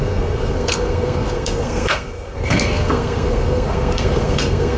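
Scattered light clicks and ticks of small chainsaw parts and tools being handled, over a steady background hum. Two louder clicks come about two seconds in, and the background cuts out briefly between them.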